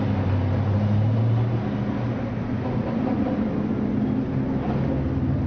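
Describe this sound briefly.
Street traffic.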